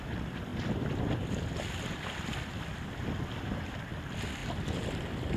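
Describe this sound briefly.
Wind buffeting the microphone, a rough low rumble that rises and falls, with water splashing against the hull of a small boat.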